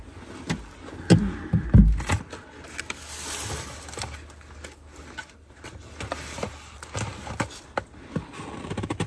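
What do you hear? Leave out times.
Wooden beehive frames and boards being handled: scattered knocks, clicks and scrapes.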